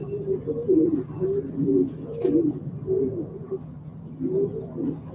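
Racing pigeons cooing, several low, wavering coos overlapping one another without a break.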